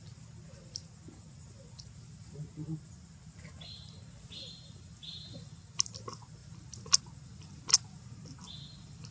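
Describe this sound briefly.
Baby macaque squeaking.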